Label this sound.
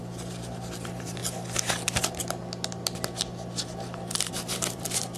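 card pack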